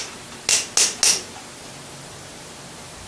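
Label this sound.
hammer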